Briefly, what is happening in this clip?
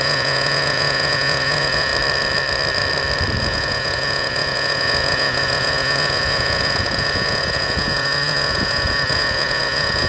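Traxxas Revo 3.3's TRX 3.3 two-stroke nitro engine idling steadily.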